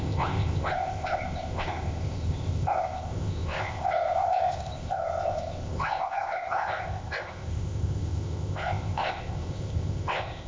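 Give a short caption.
A pack of hunting beagles and village dogs giving tongue on the hunt.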